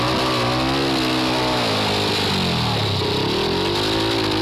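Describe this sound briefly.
Air-cooled single-cylinder engine of a trail motorcycle, heard close up and loud. It is revved hard over and over.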